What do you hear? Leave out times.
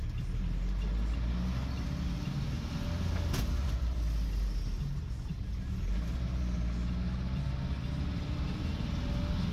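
Car driving in traffic, heard from inside the cabin: a steady low rumble of engine and tyres on the road.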